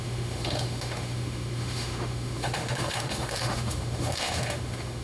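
Handling noise: clusters of short clicks and rustles about half a second in, around two and a half seconds in and near four seconds in, over a steady low hum.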